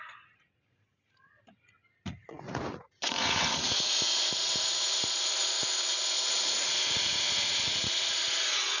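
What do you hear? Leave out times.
Corded electric drill boring into concrete through a steel mounting bracket.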